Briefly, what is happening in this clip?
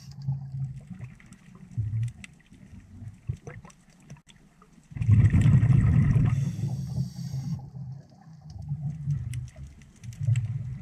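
Scuba diver breathing through a regulator underwater.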